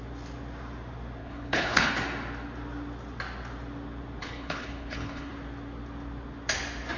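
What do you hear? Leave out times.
Sharp knocks and clanks from handling steel stud framing, the two loudest ringing briefly.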